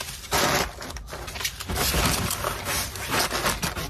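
Bubble wrap crinkling and rustling against cardboard as bubble-wrapped items are handled and packed into a cardboard box, with a louder rustle about half a second in.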